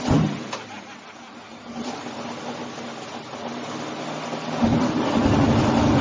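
Pulling truck's engine heard from inside the cab: a sharp loud blip about a third of a second in, then running more quietly, then revved up about five seconds in and held high.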